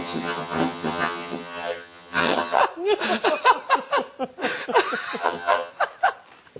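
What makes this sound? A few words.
laughter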